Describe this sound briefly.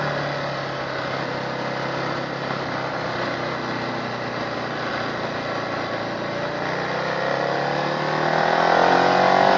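Motorcycle engine heard from on board while riding, running steadily over a constant rush of wind and road noise.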